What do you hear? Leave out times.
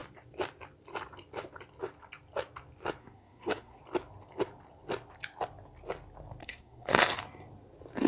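A person biting and chewing crunchy raw vegetables, cucumber and lettuce among them: a steady run of crisp crunches.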